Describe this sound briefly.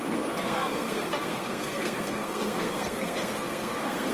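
Steam hissing steadily from a miniature live-steam locomotive.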